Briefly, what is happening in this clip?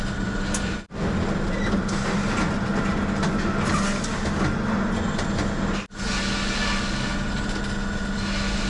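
Sawmill headrig machinery running: a band saw and a Cleerman log carriage, a loud steady industrial drone with a constant hum.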